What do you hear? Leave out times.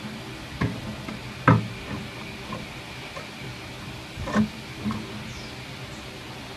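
Steel wire being bent and twisted by hand into a hook on a clear plastic jar, giving scattered, irregular clicks and taps of wire against plastic.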